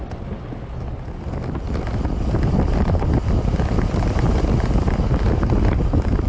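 Wind rushing over the microphone of a camera on a moving bicycle, mixed with road noise, growing louder about one and a half seconds in.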